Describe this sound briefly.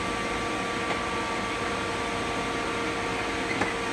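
Pre-war Electrolux Model 30 canister vacuum cleaner switched on.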